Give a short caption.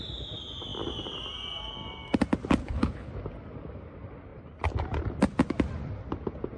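Fireworks display: aerial shells bursting in a rapid, irregular barrage of bangs and crackles.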